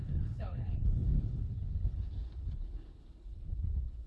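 Low, uneven rumble of wind buffeting the microphone, with a faint voice briefly about half a second in.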